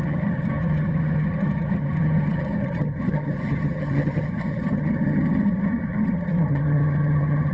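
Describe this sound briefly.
Racing car's engine heard from inside the stripped cabin, running hard at a steady high pitch for long stretches.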